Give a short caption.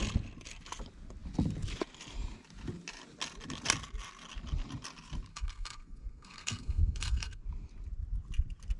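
Irregular light metallic clicks and rattles from pliers, a lip-grip and a lure's treble hooks being handled while a fish is unhooked.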